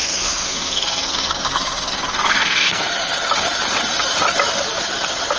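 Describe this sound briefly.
Waterjet cutter's high-pressure water jet blasting into a coffee pod: a steady machine hum.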